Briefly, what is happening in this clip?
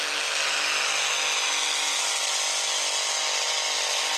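Diesel farm tractor at full throttle pulling a weight-transfer sled, the engine running hard and steady under load with a high turbo whistle.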